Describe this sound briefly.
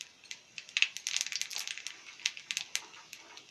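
Cumin seeds crackling and popping in hot oil in an iron karahi, sharp irregular pops.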